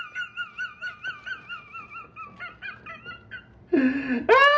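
A man's high, wavering falsetto laughter, then a loud honking laugh that rises sharply in pitch about four seconds in.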